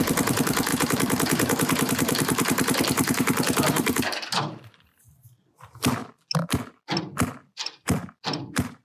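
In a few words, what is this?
paintball marker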